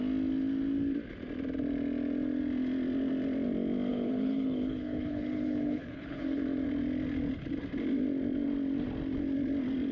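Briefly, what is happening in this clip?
Trail motorcycle engine running under way, its pitch rising and falling with the throttle, with brief drops in loudness a few times.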